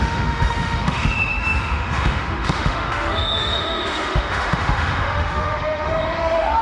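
Balls thudding as they bounce on a sports hall floor, echoing in the large hall, with a few short high squeaks.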